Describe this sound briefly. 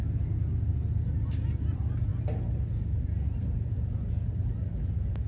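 Rat rod's engine running loud with a rumbling exhaust as it drives off.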